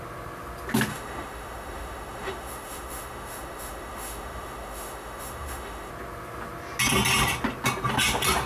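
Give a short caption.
Workbench handling noises.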